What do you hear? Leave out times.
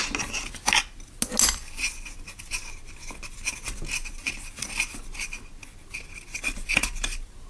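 Small micro ratchet with a 5/16 socket clicking as it is worked on a fastener inside the chainsaw housing. A few scattered clicks and knocks come first.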